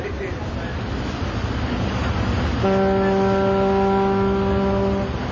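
A ship's horn sounds one steady, single-pitched blast of about two and a half seconds, starting about three seconds in, over the constant noise of city traffic and crowd chatter.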